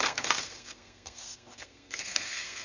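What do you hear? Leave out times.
Paper instruction sheet rustling and crinkling as it is handled, unfolded and turned.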